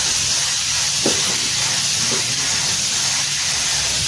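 Gravity-feed spray gun hissing steadily as it lays a thin coat of automotive paint onto a car body panel.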